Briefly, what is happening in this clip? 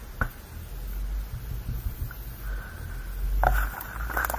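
Clicks and knocks of plastic craft supplies handled on a paper-covered desk.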